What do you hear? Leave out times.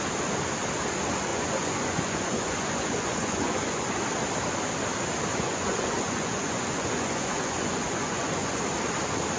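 Mountain stream in spate after heavy rain, its water rushing fast in a steady, unbroken roar.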